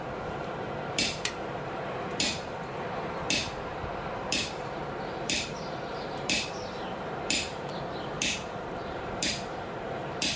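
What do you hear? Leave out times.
Hand hammer striking a chisel held against hot steel on an anvil.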